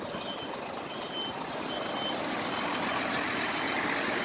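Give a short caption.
Scania R420 tractor unit's diesel engine running at a standstill.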